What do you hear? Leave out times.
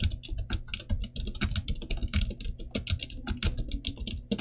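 Steady, fast typing on a Gamakay TK75 mechanical keyboard with Pegasus silent linear switches, a steel plate and dye-sub PBT Cherry-profile keycaps: a dense, unbroken stream of keystrokes.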